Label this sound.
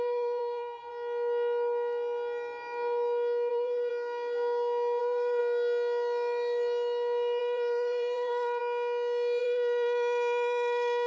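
warning siren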